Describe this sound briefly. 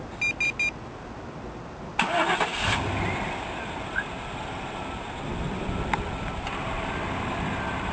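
1999 GMC Suburban started by remote.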